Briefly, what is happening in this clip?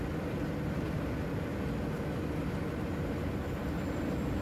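Semi truck's diesel engine and tyre noise heard from inside the cab at steady highway speed.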